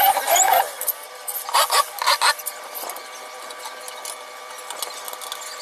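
Corded electric drill whining into laminated plywood for about a second, its pitch sliding up and down with the trigger, then two short loud bursts about one and a half seconds in, followed by a faint steady hum.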